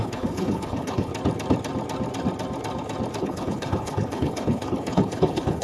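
Brother Innov-is V5 sewing machine running steadily, its needle stitching through fleece in a fast, even rhythm.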